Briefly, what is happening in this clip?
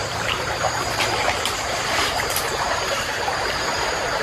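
Shallow river flowing over stones, a steady rushing and trickling, with insects shrilling steadily on two high pitches. A few sharp clicks cut through now and then.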